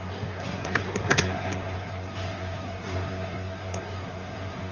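A few sharp computer keyboard clicks, a cluster of them about one and a half seconds in and single ones later, over a steady low hum.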